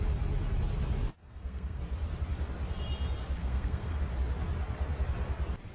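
Steady low outdoor rumble, with a sudden brief drop just under one and a half seconds in.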